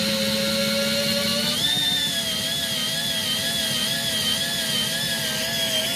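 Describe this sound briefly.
18 V Ryobi cordless drill spinning the shaft of a permanent-magnet wind-turbine generator.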